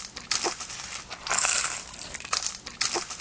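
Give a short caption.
Packaging crinkling and rustling in irregular bursts, with a few short sharp ticks between them.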